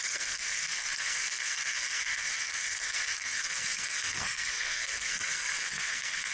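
Sliced onions and chopped cauliflower sizzling in hot oil in a steel wok, a steady frying hiss, with one faint knock about four seconds in.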